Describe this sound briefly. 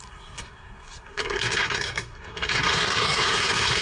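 A steel floor jack being rolled across the paved driveway, its wheels giving a loud, steady grinding rattle.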